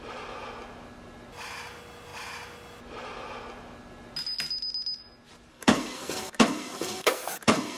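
A man breathing heavily in three slow breaths over a faint hum. A brief thin high tone follows, then a run of loud sharp knocks over the last two seconds or so, which stops abruptly.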